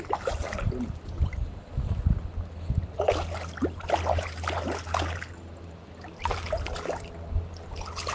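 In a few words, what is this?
fish splashing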